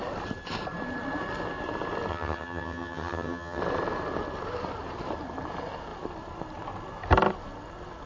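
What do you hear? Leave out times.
Electric RC scale crawler crawling through grass and undergrowth: its motor and drivetrain whine at a steady pitch over the rustle of tyres in the grass, with a few sharp clicks of twigs.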